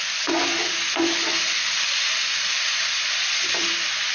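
Chopped vegetables sizzling in a nonstick frying pan while a flat spatula stirs them. The spatula knocks and scrapes against the pan four times, each with a brief ring.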